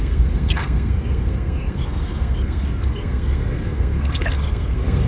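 Water sloshing and dripping in a basin as a fish is handled and cleaned in it by hand, with a couple of short sharp splashes, over a steady low rumble.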